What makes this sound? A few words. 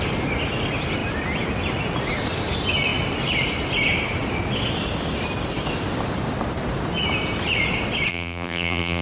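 birds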